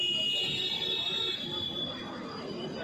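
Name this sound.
whine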